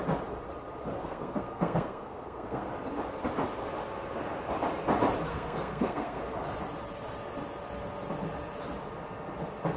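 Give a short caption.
Electric commuter train on the JR Kisei Line heard from inside a passenger car while running.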